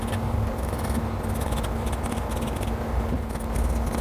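Carpenter's pencil scratching and rubbing over the rough bark of a tree branch as lines are sketched onto it, with two light knocks about three and four seconds in, over a faint steady low hum.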